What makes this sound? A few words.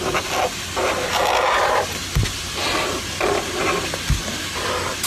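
marker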